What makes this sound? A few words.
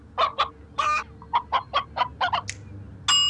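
chicken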